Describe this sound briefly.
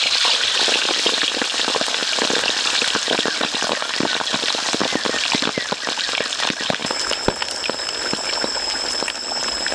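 Pork belly slabs deep-frying in hot oil in a carbon-steel wok: steady sizzling and crackling with many small pops.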